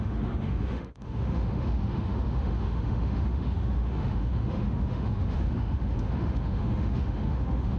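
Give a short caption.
Steady low rumble of a Hayabusa shinkansen running at speed on the Tohoku Shinkansen, heard inside the passenger cabin.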